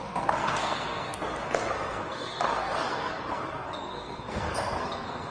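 Small rubber handball rally: repeated sharp smacks of the ball off hands, the front wall and the floor, each with a short echo.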